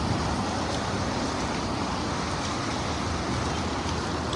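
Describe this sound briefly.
Steady rush of rain and wind, an even hiss with no breaks.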